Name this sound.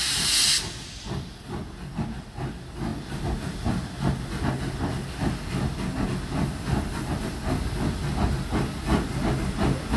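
steam locomotive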